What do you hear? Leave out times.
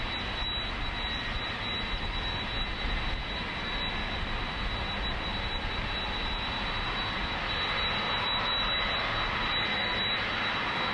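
Boeing 767-300's twin turbofan jet engines running steadily at low power, a continuous rushing jet noise that wavers slightly in loudness.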